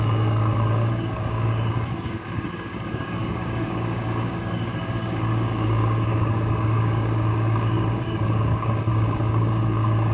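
JCB backhoe loader's diesel engine running steadily while the backhoe arm digs soil. The engine eases off about two seconds in and picks up again a few seconds later.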